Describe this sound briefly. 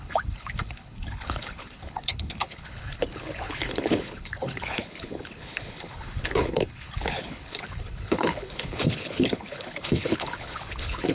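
Water lapping and sloshing against the hull of a small outrigger boat under a low wind rumble, with scattered sharp knocks and clicks from fishing gear being handled in the boat.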